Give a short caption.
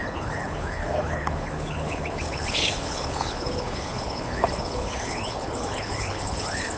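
Steady background noise with small birds chirping in short repeated bursts now and then, and a faint high steady tone like insects buzzing.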